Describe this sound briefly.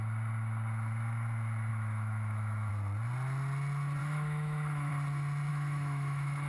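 Model airplane's motor and propeller heard from the onboard camera: a steady drone whose pitch steps up and down with the throttle.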